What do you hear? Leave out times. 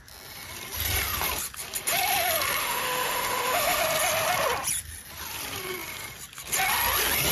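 Electric RC scale crawler's motor and gears whining as it crawls over dry leaves and climbs a dirt mound, the whine rising and falling with the throttle.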